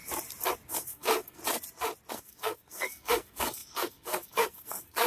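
Pocket chain saw pulled back and forth through a fallen tree branch: quick, even rasping strokes, about three to four a second.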